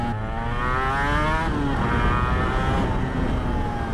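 Honda NSR250R MC21's two-stroke V-twin engine pulling under acceleration. Its note climbs, falls away sharply just under two seconds in, then climbs again and levels off, over steady wind noise.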